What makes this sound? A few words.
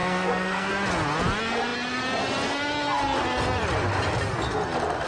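lawnmower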